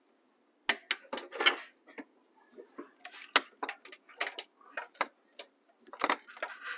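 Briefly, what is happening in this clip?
Click-type torque wrench ratcheting and clicking as cylinder head bolts are tightened to 40 ft-lb, with metallic clinks of the socket and wrench.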